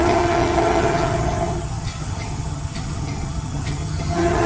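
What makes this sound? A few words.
train horn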